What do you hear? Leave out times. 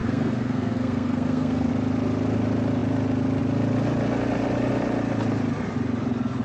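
ATV engine running steadily under way on a forest road.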